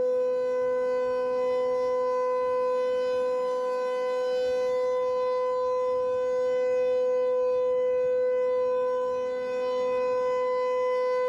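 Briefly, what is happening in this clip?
Federal Signal 508 rotating electromechanical tornado siren sounding its steady alert signal.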